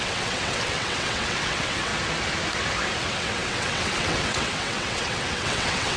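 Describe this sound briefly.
Heavy rain pouring down steadily, a dense hiss with scattered sharp drip ticks.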